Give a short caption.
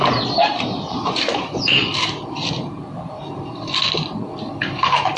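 Irregular light clicks, taps and rustles of things handled right at the phone, over a faint low room murmur.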